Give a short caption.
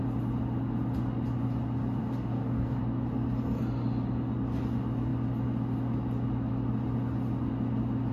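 Steady low hum of running room equipment, with a few faint light clicks.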